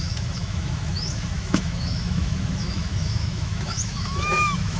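Short high chirping animal calls repeat about once a second over a steady low rumble. Near the end comes one brief, higher squealing call that bends up and then down.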